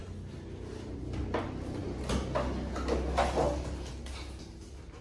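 A toy's cardboard box and packaging being handled and pulled at as someone struggles to open it: a sharp knock at the start, then irregular scraping and rustling.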